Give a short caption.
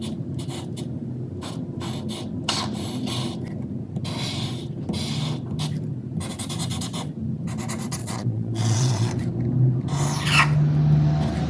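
Felt-tip marker drawing on paper: a quick, irregular run of short and longer scratchy strokes as the tip is dragged across the sheet.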